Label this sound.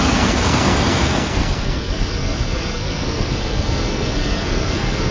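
waterfall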